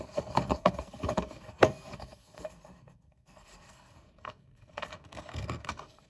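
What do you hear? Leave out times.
A kraft-paper Amazon mailer envelope being torn open and handled.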